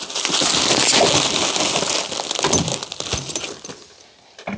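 Crinkly plastic wrapping being pulled and crumpled off a camera case by hand: a dense crackling rustle for about four seconds that then dies away, with a soft knock near the end.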